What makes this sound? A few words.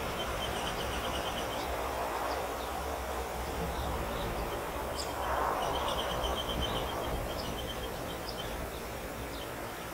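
turboprop aircraft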